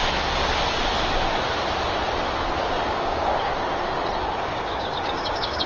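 Class 43 HST diesel power cars going away after passing, a steady rushing noise that slowly dies down. A high rapid trill comes in near the end.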